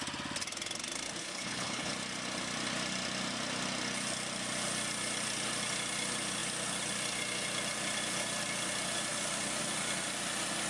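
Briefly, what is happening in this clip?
Gasoline engine of a portable band sawmill, just started, running steadily.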